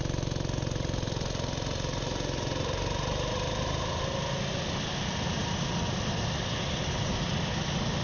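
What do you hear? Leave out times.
Briggs & Stratton 6.5 hp Intek OHV single-cylinder engine running under load as the mini bike rides along.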